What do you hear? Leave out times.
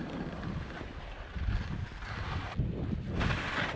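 Wind rushing over the microphone while skis slide and turn through soft, tracked snow, the noise rising and falling in uneven surges with the turns.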